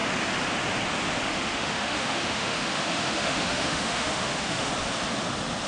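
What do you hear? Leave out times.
Ocean surf breaking and washing up a sandy beach: a steady rushing wash that swells and eases gently.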